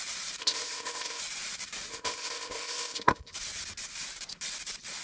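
Aerosol spray can spraying clear coat onto motorcycle bodywork: a steady hiss broken by a few brief stops between passes, with a short click about half a second in and a sharper noise about three seconds in.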